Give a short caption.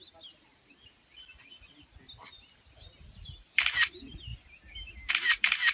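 Camera shutters clicking.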